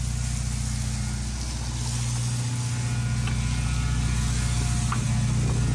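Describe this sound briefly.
Ferrari SF90's twin-turbo V8 idling with a steady low hum, growing slowly louder as the car's rear draws near.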